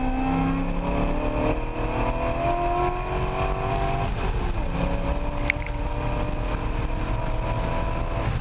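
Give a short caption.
Chevrolet Corvette's V8 heard from inside the cabin at speed on track, with constant road rumble.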